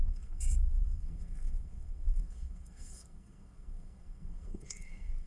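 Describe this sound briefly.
Paracord being worked by hand with a metal fid on a bracelet jig: irregular low bumps and rubbing as the cords are pushed through and pulled tight.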